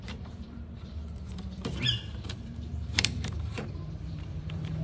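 Clicks, taps and small knocks of parts and wiring being handled, with two short high squeaks, over a steady low hum.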